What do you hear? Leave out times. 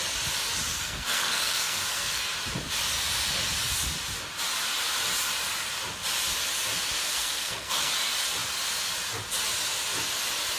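Steam locomotive pulling slowly away with its cylinder cocks open, steam hissing loudly.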